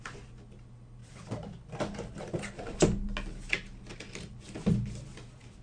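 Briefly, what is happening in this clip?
Collectible figure boxes and packaging being handled and opened: a run of short rustles and clicks.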